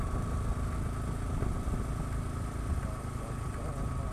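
Motorcycle engine running steadily while riding along, with a continuous low rumble.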